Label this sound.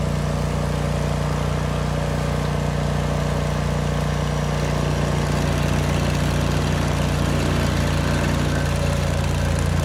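stump grinder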